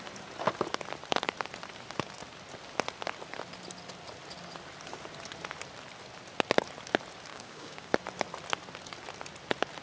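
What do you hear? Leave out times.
Rain falling: a steady patter with many scattered sharp drop ticks, some louder drops coming in small clusters.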